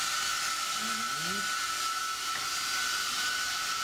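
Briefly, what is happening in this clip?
Room air-conditioning unit blowing: a steady rushing hiss with a high, even whistle.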